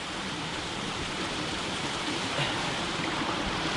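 Steady rushing water of a stream, an even noise with no breaks.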